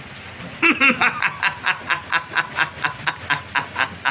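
Elderly man laughing: after a quiet first second, a long run of quick, evenly spaced bursts, about five a second.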